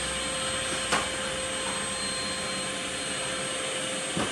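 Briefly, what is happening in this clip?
Canister vacuum cleaner running steadily while its nozzle is worked over a foam mattress and the tiled floor, with a few brief knocks.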